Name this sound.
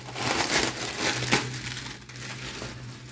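plastic bag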